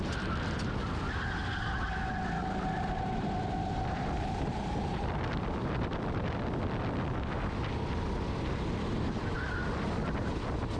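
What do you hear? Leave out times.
Rental go-kart's engine running at racing speed, heard onboard under heavy wind rush on the microphone.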